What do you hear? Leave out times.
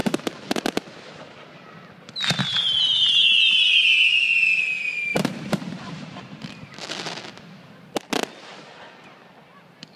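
Fireworks display: three long whistling fireworks, each whistle falling in pitch, with sharp bangs of shells bursting between them.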